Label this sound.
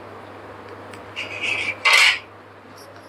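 spoon and pan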